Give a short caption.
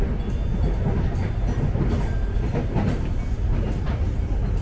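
KRL Commuter Line electric train running along the track: a steady low rumble with many short clicks of the wheels over the rails.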